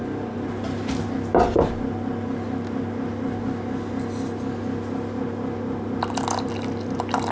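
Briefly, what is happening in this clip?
Kitchen utensils clinking against a stainless steel bowl and saucepan: a few sharp clinks and short quick runs of tapping, over a steady low hum.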